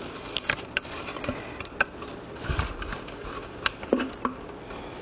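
Rubber spatula scraping and tapping against a food processor bowl as crumbly flour, sugar and butter topping is worked out of it, with scattered light clicks and a dull knock near the middle.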